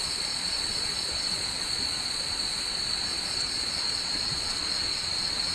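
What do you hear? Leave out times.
A chorus of night insects chirring steadily in a high, continuous drone with a faint regular pulse.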